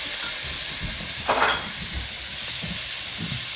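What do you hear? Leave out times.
Chopped onions, minced garlic and brown sugar sizzling as they hit hot butter and oil in a frying pan.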